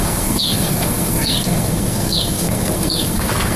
Befriending a horse at the blueberry farm, Hockley, Texas - Horse at Chmielewski’s Blueberry Farm
Horse drinks, swallows, licks the salt lick, investigates mics and is otherwise awesome. Cicadas, other bugs, numerous birds, airplane traffic
Church Audio CA-14 omnis on sunglasses, dangling (not prepared that day) > Tascam DR100 MK2
Hockley, TX, USA, 29 May, 02:59